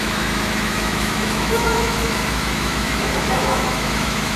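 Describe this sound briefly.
Steady low outdoor background rumble, with a few faint brief sounds scattered over it.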